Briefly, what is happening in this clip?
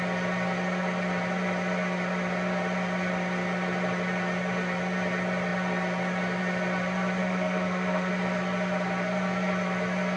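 High-powered countertop blender running steadily, blending beetroot and carrot into juice on its smoothie setting.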